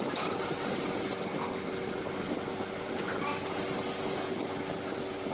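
A steady machine hum with a few faint ticks.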